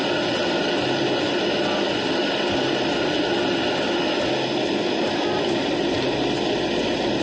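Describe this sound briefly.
Electric countertop blender running steadily, crushing ice into a blended drink. It is a dense, even whir with no pauses or changes in speed.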